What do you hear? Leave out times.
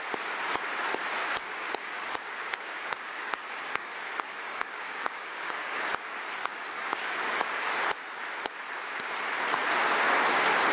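Audience applause.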